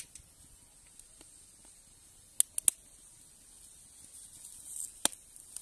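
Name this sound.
knocks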